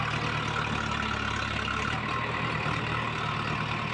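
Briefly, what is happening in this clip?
JCB 3DX backhoe loader's diesel engine running steadily under load while the front loader bucket works a pile of mud.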